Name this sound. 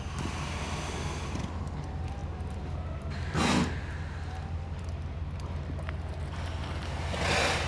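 seal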